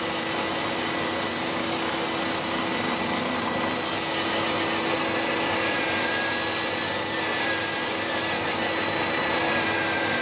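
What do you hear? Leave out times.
Power sanding a honey locust bowl on a wood lathe: a cordless drill spins a soft-backed 80-grit sanding disc against the turning wood, a steady machine whir with a sanding hiss.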